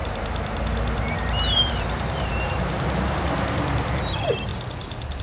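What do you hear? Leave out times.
A small dog whimpering.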